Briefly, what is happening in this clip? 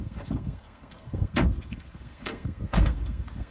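Van rear door and dog crate being handled: a string of sharp knocks and clunks.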